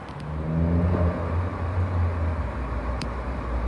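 Distant diesel passenger train approaching: a low engine rumble that swells about half a second in, with a brief pitched engine note near the start. A single sharp click about three seconds in.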